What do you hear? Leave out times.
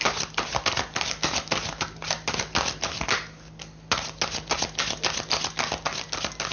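A deck of tarot cards being shuffled by hand.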